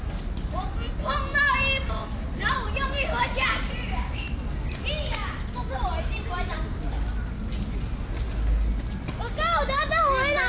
石雕公園, 板橋區, New Taipei City - Many elderly and children
Many elderly and children, in the Park